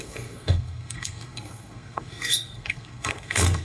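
Light, scattered clicks and knocks from handling a caliper and the FX Maverick air rifle's metal barrel-and-action assembly on a workbench, with the loudest knock about three and a half seconds in.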